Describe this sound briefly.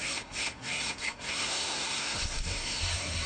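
Cordless drill with a 1 7/8-inch hole saw cutting into the wall of a boat's center console.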